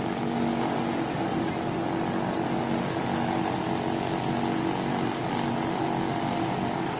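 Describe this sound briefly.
Douglas DC-3's Pratt & Whitney R-1830-90 fourteen-cylinder radial engines running steadily on a ground run, loud and even throughout.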